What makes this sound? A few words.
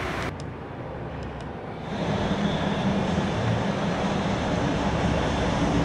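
car interior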